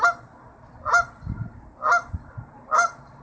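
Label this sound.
goose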